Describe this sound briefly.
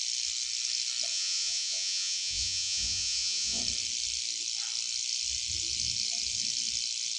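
Rattlesnake shaking its rattle.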